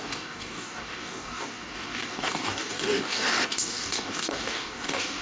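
Handling noises in a small booth: rustling of paper and clothing, with several sharp clicks and knocks near the end, the loudest a little under four and a half seconds in, as a person crouches to the floor with paper and pen.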